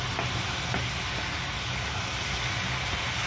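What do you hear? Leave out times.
Peppers, onions and pieces of meat frying and sizzling in a pan, over a steady low hum.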